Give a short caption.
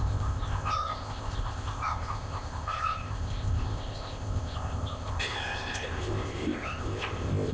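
Farmyard animal calls.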